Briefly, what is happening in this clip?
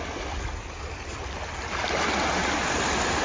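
Small waves lapping and washing on a sandy shore in shallow water.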